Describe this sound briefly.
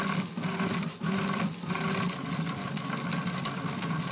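Stepper motors of a homemade RepRap Prusa 3D printer driving its axes and extruder in an unloaded dry run: rapid ticking.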